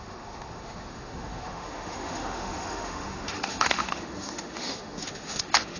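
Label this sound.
outdoor ambience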